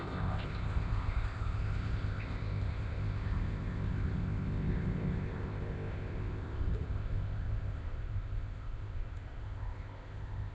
Sec., Douyuan Rd., Erlin Township - At the intersection
At the intersection, Entrance in traditional markets, Traffic Sound, Zoom H4n+ Soundman OKM II